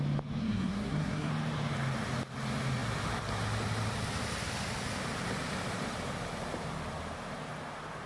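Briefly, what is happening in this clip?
Heavy rain pouring steadily onto a flooded street.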